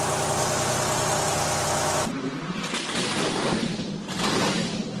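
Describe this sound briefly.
The THOR24 custom semi truck's twelve-supercharger engine running steadily.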